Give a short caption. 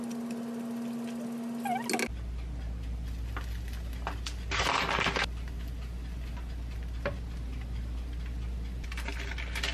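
A metal knife scraping and tapping as basil pesto is spread on toast in a frying pan, small scrapes and clicks over a low steady hum.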